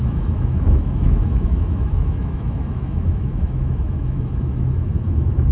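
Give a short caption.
Steady low rumble of a car's tyres and engine heard from inside the cabin while driving, with a couple of faint clicks.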